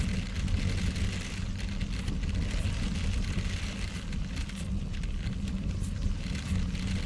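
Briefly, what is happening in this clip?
Bicycle tyres rolling fast over loose sandy gravel, a steady gritty crunching hiss mixed with wind noise on the bike-mounted camera.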